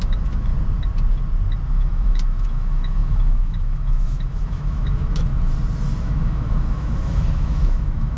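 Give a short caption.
Renault Trafic van driving along the road: a steady low rumble of engine and tyre noise.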